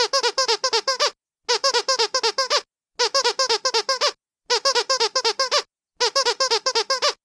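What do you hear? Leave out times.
Dog squeaky toy squeezed over and over in even bursts.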